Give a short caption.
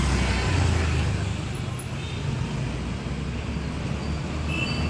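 Road traffic passing close by: vehicles go by one after another.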